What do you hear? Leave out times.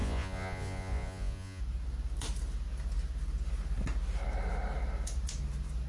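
Sharp clicks and snaps, about seven at irregular intervals, as pieces are pressed out of a superhero-builder punch-out sheet. A steady low hum runs underneath.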